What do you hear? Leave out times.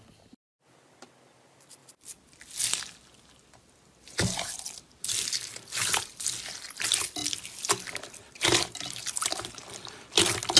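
Slime being squeezed, kneaded and stretched by hand in a glass bowl: irregular wet squelches, clicks and small pops.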